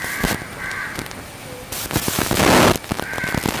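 Crows cawing, a few short calls spread through the pause, with a brief rush of noise about two seconds in.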